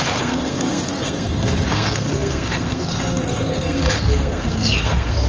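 A pressed block of sand and gritty red dirt being crushed in the hands, crunching and crumbling as loose sand and grit stream down onto sandy ground.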